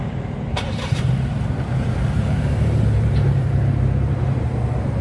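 The Ford Focus police car's driver door shuts with a sharp thump just under a second in, then the car's engine note grows louder as it pulls away.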